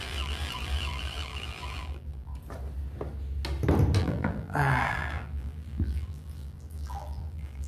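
Water trickling and splashing close by, with a few knocks. A steady hiss of running water stops suddenly about two seconds in, a sharp knock comes about three and a half seconds in, and a short splash follows about a second later.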